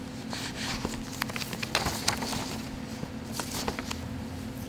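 Scattered small taps, clicks and rustling, thickest from about half a second to three seconds in, over a steady low hum. This is a speaker arriving at a lectern and settling at its microphone.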